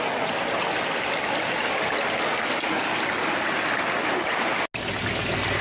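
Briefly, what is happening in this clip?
Steady running, trickling water.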